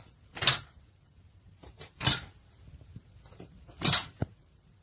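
Curtain rustling as a cat paws and tugs at it: three short rustles about a second and a half apart, with a small click just after the last.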